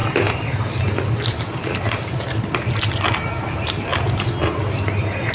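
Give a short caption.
Close-miked eating of rice and chicken curry by hand: irregular wet clicks and smacks of chewing and lips, mixed with the soft squish of fingers working the rice, over a low steady hum.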